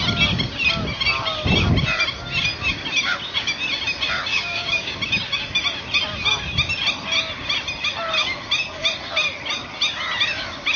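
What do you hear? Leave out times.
A large flock of greater flamingos calling continuously: many overlapping goose-like honks and gabbling calls.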